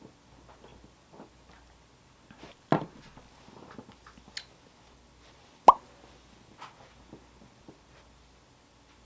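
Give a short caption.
Small handling sounds in a quiet room: a glass jar of iced milk latte and a book being handled, with scattered light clicks and taps.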